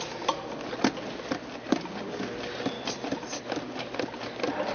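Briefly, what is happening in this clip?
Chest compressions on a hard plastic CPR training manikin.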